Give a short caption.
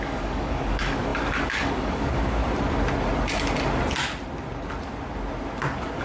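Plastic LEGO bricks clicking and tapping as pieces are handled and pressed onto a baseplate: scattered, irregular sharp clicks.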